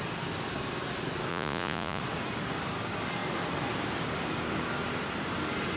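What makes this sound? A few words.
background noise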